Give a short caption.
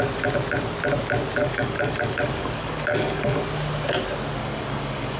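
Paintbrush tapping and dabbing on paper.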